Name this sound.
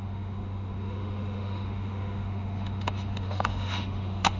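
car engine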